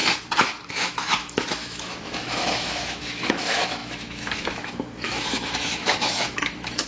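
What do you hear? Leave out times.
Metal spoon scraping and tapping inside a foam cup while scooping biryani rice, in many short irregular scrapes and clicks.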